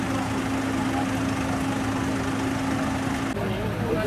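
A vehicle engine idling steadily with a constant hum, which cuts off abruptly about three and a half seconds in.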